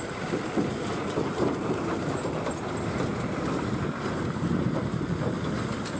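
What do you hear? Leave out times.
Heavy tandem-axle lorry driving slowly past at close range: its diesel engine running steadily, with tyre noise on a wet, rough road.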